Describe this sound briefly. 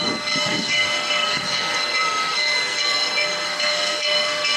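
Union Pacific 844, a 4-8-4 steam locomotive, approaching slowly with its bell ringing steadily, struck over and over at an even rhythm, over a constant hiss of escaping steam.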